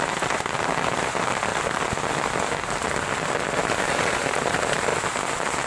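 Heavy rain falling steadily, a dense even patter of drops.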